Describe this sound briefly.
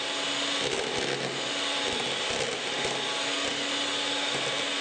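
1980s Gorenje MGA M202 electric hand mixer running steadily, its twin beaters whipping cream in a plastic bowl, with a constant motor whine and the churning, slapping sound of the beaters.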